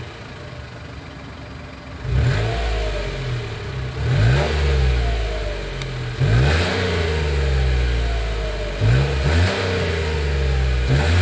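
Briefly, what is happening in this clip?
2022 Mitsubishi Mirage G4's 1.2-litre three-cylinder engine heard at the exhaust: it starts up and settles into an idle.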